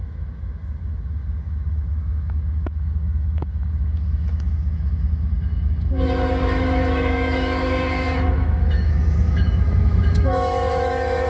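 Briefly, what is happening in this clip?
Norfolk Southern freight train passing: its diesel locomotives rumble as they approach and sound the horn in three blasts, the last one the longest. After the locomotives go by, the train cars roll past with a steady rush of wheel noise and clickety-clack over the rail joints.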